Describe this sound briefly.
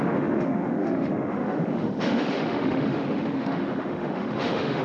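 Thunderstorm noise.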